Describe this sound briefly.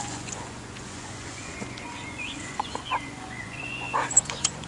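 Welsh springer spaniel mouthing and chewing a plush toy: soft rustling and small clicks.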